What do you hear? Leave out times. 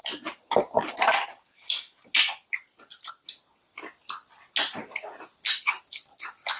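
Close-up eating sounds: irregular chewing and crunching of food, with short clicks of chopsticks and spoons against bowls and a few longer slurping or blowing noises.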